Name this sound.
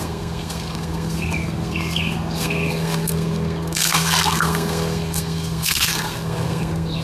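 pouring water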